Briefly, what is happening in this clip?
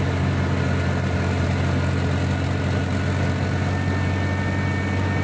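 Mahindra B-275 DI tractor's diesel engine running steadily under load, heard from on board the tractor as it climbs a hill road.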